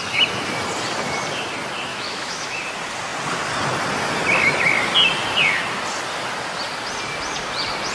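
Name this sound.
water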